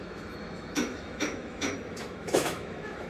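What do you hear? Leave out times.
A steel shaft being set in a lathe's three-jaw chuck.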